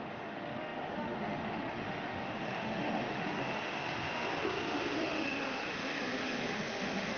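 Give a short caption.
Boeing 747's four jet engines at go-around thrust as the jumbo climbs away overhead.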